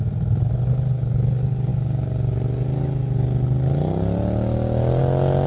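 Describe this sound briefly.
Polaris Sportsman Touring ATV engine revving.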